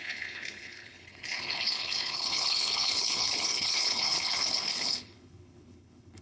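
Glue being squeezed out of a large plastic glue bottle into a plastic bowl: a steady hissing squirt from the nozzle in two spells, a short one and then a longer one, stopping about four and a half seconds in.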